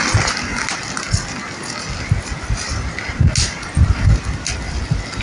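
A few sharp snaps of small dry wood as a small campfire is tended: one about a second in, the loudest near the middle, another a second later, over faint low rumbling.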